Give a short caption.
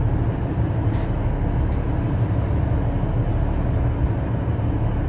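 Diesel train's engine idling under the floor, a steady low hum heard inside the passenger carriage while the train stands still.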